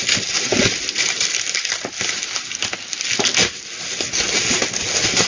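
Packaging crinkling and rustling as items are handled in an opened subscription box, with many small clicks and knocks throughout.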